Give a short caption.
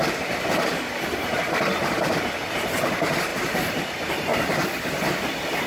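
Empty container flat wagons of a freight train rolling past, their wheels clattering steadily over the track with a continuous run of clicks and knocks.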